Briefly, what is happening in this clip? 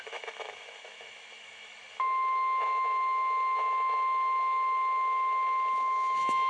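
NOAA Weather Radio weekly test played through a weather radio receiver's speaker.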